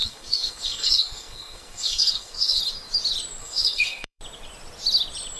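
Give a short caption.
Birds chirping and twittering without pause, a dense run of short, quick calls, many sliding downward in pitch.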